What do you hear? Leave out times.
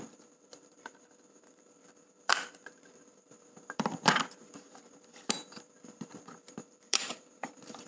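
Canon EOS 650D DSLR body and lens being handled: irregular sharp plastic clicks and short bursts of clatter as the body cap and lens are taken off and the lens is fitted to the mount, over a faint steady tone.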